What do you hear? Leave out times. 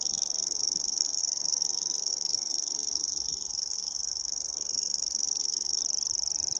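Grasshopper warbler reeling.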